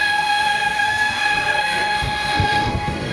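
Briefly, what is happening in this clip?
Electric motor and fan of a radio-controlled model jet running flat out: a loud, steady high-pitched whine with overtones, held level in pitch. Wind buffets the microphone underneath.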